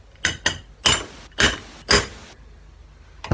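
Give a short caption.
Hammer tapping a fork damper rod in a bench vise: five sharp taps.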